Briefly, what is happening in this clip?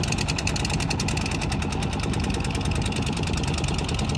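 Diesel engine of a river ferry running steadily, a fast even beat with a heavy low end.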